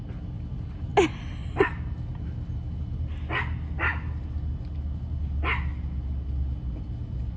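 A small Shih Tzu–Bichon Frise mix dog barking five times in short single barks: two loud ones about a second in, a softer pair a couple of seconds later, and one more near the end.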